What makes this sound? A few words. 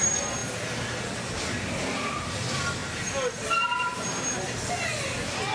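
street traffic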